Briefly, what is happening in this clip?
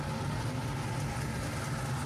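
Chevrolet Chevelle SS's V8 running at low speed as the car rolls slowly past, a steady deep exhaust note with little change in pitch.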